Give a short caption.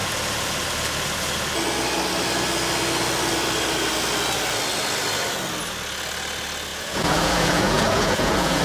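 Tractor engine running steadily.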